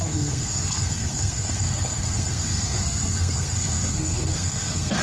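Outdoor ambience: a steady high insect drone over a low rumble, with one sharp knock about four and a half seconds in.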